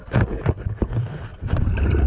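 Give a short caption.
Underwater audio: a steady run of sharp clicks and knocks.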